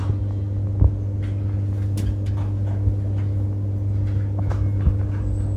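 Kegland BrewZilla 3.1.1's recirculation pump humming steadily while wort pours from the return pipe onto the foamy mash. Small irregular clicks and splashes of the falling liquid and popping bubbles sound over the hum, one a little louder about a second in.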